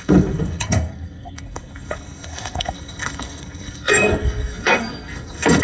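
Several short bursts of metal-working noise, each under a second, from work on a truck frame around a cut lockbolt.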